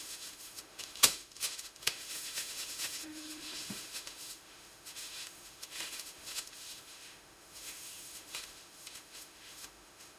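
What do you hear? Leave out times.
Hands-on food-preparation handling noise: irregular rustling, rubbing and scraping throughout, with a few sharp knocks.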